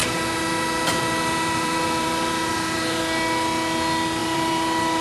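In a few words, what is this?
band saw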